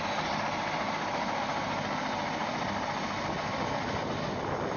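Eurocopter AS350 Écureuil helicopter running on the ground, its turbine and rotor making a steady noise with a thin high whine over it.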